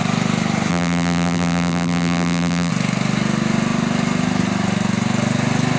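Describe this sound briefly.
Lawnmower engine running continuously while pulling a plough through garden soil.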